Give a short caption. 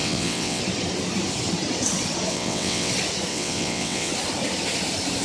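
Steady industrial noise of a factory workshop.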